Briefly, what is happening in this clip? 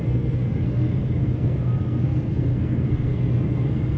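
Steady cabin noise of a Boeing 777 in flight: the even hum of its GE90 turbofans and the rush of air over the fuselage, heard from a window seat, with a strong low drone.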